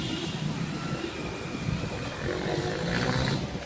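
Steady street traffic noise: a continuous low rumble of engines from cars, auto-rickshaws and motorcycles moving along a busy road.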